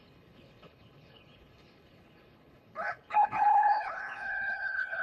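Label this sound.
rooster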